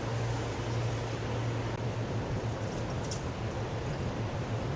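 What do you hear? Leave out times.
Steady low machine hum under a constant rushing noise.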